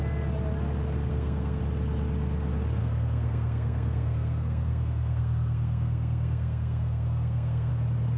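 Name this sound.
boat engine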